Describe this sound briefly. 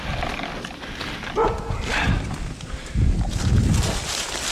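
Footsteps crunching through thick dry fallen leaves, with brush and twigs rustling and snapping underfoot in irregular bursts.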